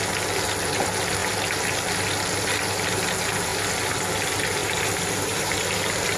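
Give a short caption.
Batter-coated squid deep-frying in hot oil in a wok: steady sizzling with frequent small crackles, over a steady low hum.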